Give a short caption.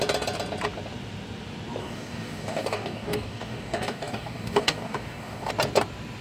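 Metal clicks and knocks of an AC condenser's Siemens disconnect box being worked by hand, as the pull-out is handled to switch the unit's power back on and the hinged cover is shut.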